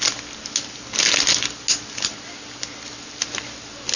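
Clear plastic bag crinkling faintly as it is handled, in short scattered crackles. There is a cluster of crackles about a second in and a sharper one near the end.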